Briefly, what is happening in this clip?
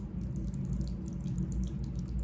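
Close-miked chewing and wet mouth sounds as spaghetti in meat sauce is eaten, with many small scattered clicks, over a steady low hum.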